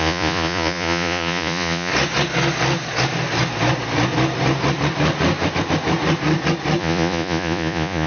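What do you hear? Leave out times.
Valtra 'Sigma Power' pulling tractor's diesel engine idling.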